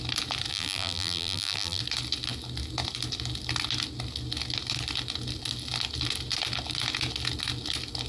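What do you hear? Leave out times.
Fireplace crackling: a dense, irregular run of small snaps and pops, over a steady low hum.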